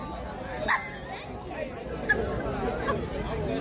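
Chatter of several people talking over one another, with no single voice in front.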